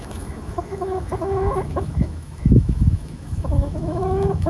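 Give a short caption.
Hens clucking softly in two short runs of low, murmuring calls.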